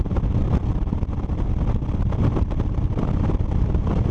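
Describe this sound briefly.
2007 Harley-Davidson Street Bob's V-twin engine running at a steady cruising speed, with heavy wind rush over a helmet-mounted microphone.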